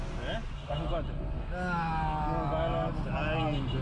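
Steady engine and road noise inside a moving car's cabin, with a voice over it.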